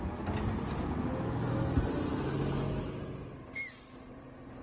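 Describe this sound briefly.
Automated side-loading garbage truck (CCC chassis with a Labrie Expert arm) running at the curb: its diesel engine drones, the air brakes hiss, and the hydraulic arm grabs and lifts wheeled carts with sharp clanks and a rising hydraulic whine.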